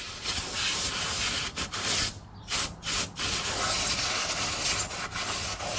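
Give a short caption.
Compressed air hissing from a blow gun on a coiled air hose, blowing loose dirt off an excavator's final drive housing around the drain and fill plugs.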